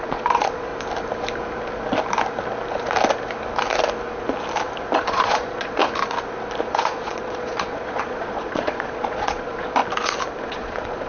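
A corgi biting and chewing a raw bok choy stalk: crisp, irregular crunches, about one or two a second.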